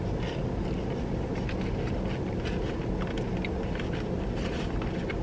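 Steady low hum of a car idling, heard from inside the cabin, with faint short clicks of chewing and food handling now and then.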